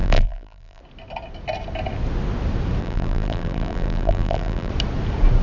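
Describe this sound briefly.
Speargun fired underwater.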